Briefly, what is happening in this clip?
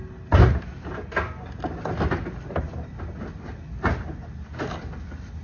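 Irregular hard bangs and thuds, about half a dozen spread out.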